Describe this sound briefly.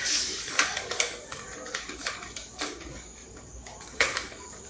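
Kitchen work sounds: irregular clicks, taps and knocks of things being handled on a counter.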